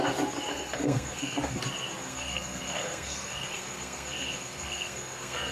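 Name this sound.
cricket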